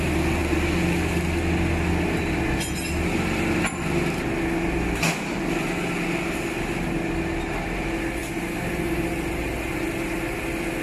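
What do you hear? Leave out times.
Hydraulic presses for dismantling scrap electric motors running with a steady hum, with a handful of sharp metal clanks as motor rotors and stators are handled and pressed.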